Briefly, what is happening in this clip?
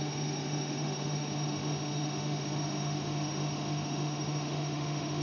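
Siemens front-loading washing machine running steadily, a constant hum with a high whine above it that holds the same pitch throughout.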